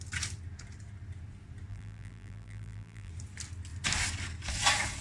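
Rustling and light patter of hands scattering sliced almonds over puff pastry on parchment paper, heard as a brief rustle just after the start and a longer, louder one about three and a half seconds in, over a low steady hum.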